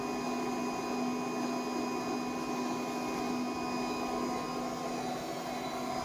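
Durst RCP20 print processor running, its variable-speed DC motor turning the rollers as a sheet of paper is drawn in: a steady mechanical hum with a higher whine. The hum changes about five seconds in.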